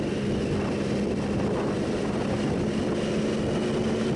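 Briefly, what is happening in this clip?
Triumph Sprint ST 1050's three-cylinder engine running at a steady cruise, its note holding nearly level with small rises and falls in pitch, under a steady rush of wind noise.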